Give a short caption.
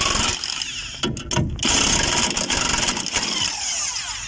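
Light metal clicks and taps as the lock tabs on the steering-arm bolts are bent back.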